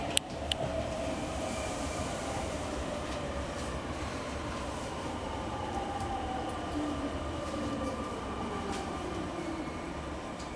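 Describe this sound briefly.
Sotetsu 10000 series train with Mitsubishi IGBT-VVVF inverter, heard from inside the car as it brakes for a station: several whining inverter tones fall steadily in pitch as the train slows, over a steady rumble of wheels on the rails.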